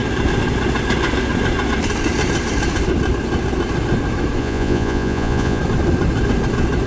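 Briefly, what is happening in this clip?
Narrow-gauge rail vehicle running along the track: a steady rumble of wheels on rails with a thin, steady whine over it.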